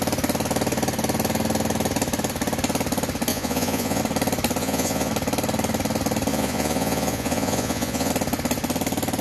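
Bashan ATV engine idling steadily, with no change in speed.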